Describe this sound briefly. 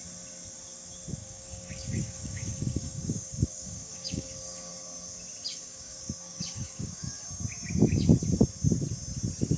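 Steady high-pitched insect chorus, with short bird chirps now and then.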